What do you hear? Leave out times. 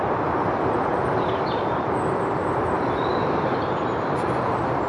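Steady outdoor background roar, even throughout, with a few faint, brief bird chirps scattered through it.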